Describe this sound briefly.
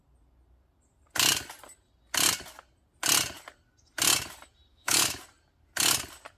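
STIHL MS180 chainsaw, fitted with a Chinese aftermarket replacement two-stroke engine, being pull-started by its recoil starter cord on a first start attempt after the engine swap.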